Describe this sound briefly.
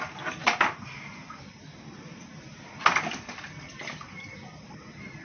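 Water splashing and dripping in a plastic basin as fish is rinsed and handled by hand.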